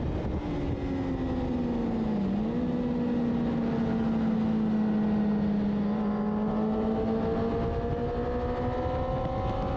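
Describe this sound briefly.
Onboard sound of a BMW S1000RR's inline-four engine at track speed, with wind rushing past.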